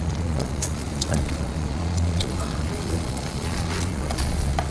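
Hot oil sizzling around a battered mantis deep-frying in a small saucepan, with many scattered sharp crackles and pops over a steady low hum.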